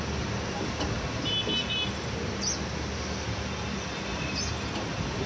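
Passenger train running steadily along the line, heard from an open coach door: a constant low rumble of the moving coaches. A short high-pitched tone comes about one and a half seconds in.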